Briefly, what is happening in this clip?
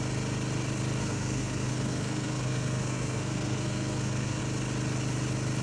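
Pressure washer running steadily as it rinses a car: a constant motor hum with the hiss of the water spray hitting the bodywork.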